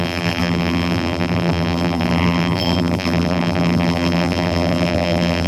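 Steady low background rumble, with a few light clicks about two and a half seconds in and a faint thin tone near the end.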